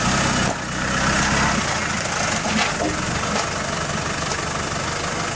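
Land Rover Discovery engine pulling at low speed as the 4x4 crawls over rocky slate ledges and through mud, a little louder between about half a second and one and a half seconds in. There is a sharp clunk just under half a second in.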